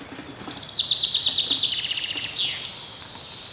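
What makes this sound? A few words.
birds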